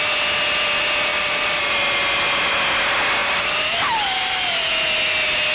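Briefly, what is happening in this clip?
Small FPV quadcopter's electric motors and propellers whining steadily, the pitch wavering with throttle.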